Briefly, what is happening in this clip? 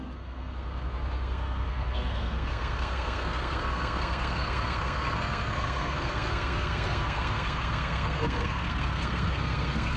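Heavy diesel semi-truck engine idling steadily.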